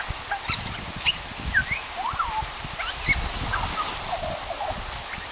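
Australian magpie singing: a run of short whistled and warbled notes that glide up and down in pitch.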